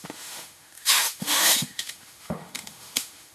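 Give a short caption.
Packing tape torn off its roll in a few loud rasping pulls.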